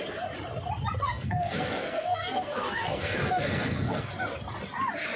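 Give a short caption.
Sea water splashing and sloshing around people playing in the shallows, with voices calling out over it throughout.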